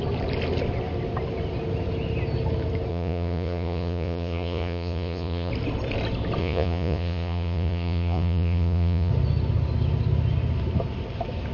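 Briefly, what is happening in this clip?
Water lapping against the hull of a bass boat sitting on the current, under a low steady rumble.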